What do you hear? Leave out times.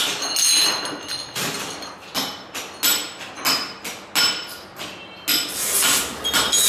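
Metal motorcycle brake shoes clattering and clinking against one another.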